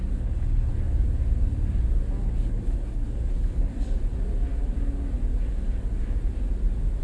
Salos, Lithuania, in the tube (amplified)
some tube for rain water on the ground. small microphones in it. amplified silence.